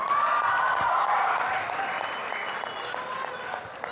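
Audience applause: scattered handclaps that thin out and die away toward the end.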